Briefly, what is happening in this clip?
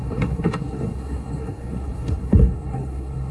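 The knob-tightened dogs and frame of a boat's hinged windscreen window being turned and worked loose: a run of small clicks and taps.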